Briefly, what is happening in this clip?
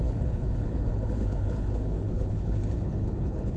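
Enduro dirt bike engine running under way on a trail, with a steady low rumble. The engine note rises and falls several times as the throttle is opened and closed.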